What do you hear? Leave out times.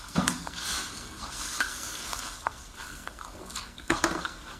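Close-miked eating of spicy grilled meat skewers: biting meat off the skewers and chewing, heard as many short, irregular clicks and crackles.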